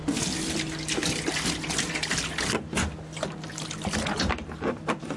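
Water pouring and trickling from a plastic canister into a plastic tub.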